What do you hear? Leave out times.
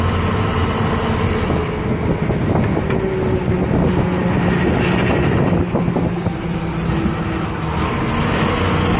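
Bus engine running steadily under way, heard from inside the driver's cab, with road and wind noise.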